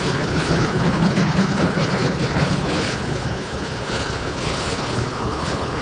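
Commercial Speed Queen washers and dryers in a laundromat running together, a loud, steady mechanical drone with a low hum and faint ticks.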